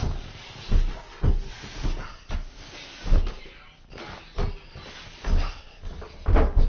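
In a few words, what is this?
footsteps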